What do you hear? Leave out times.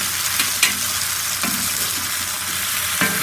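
Raw plantain slices shallow-frying in oil on a dosa tawa: a steady sizzle.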